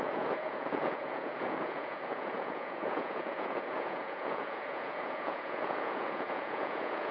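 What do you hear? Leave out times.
Steady rush of wind over the microphone of a handlebar camera on a moving road bike, mixed with road noise.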